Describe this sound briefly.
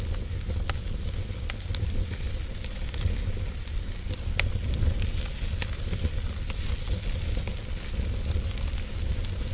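Wood fire burning in a fireplace: a steady low rumble with scattered sharp crackles and pops from the burning logs.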